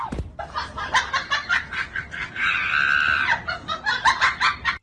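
People laughing in quick high-pitched bursts, breaking into a held shriek about three seconds in, then more rapid laughter until the sound cuts off abruptly near the end.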